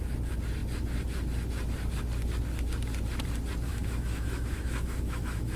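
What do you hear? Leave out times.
Gua sha tool and hands scraping and rubbing across oiled skin in repeated strokes, over a steady low hum.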